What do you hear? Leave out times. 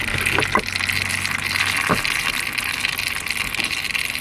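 Used engine oil from a Yamaha YFZ450R's drain hole trickling and dripping into a drain pan, a steady pattering trickle.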